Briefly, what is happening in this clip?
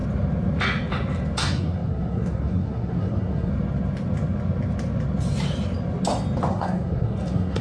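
Tongs clacking against a metal stockpot while lifting and turning boiled chicken pieces in broth.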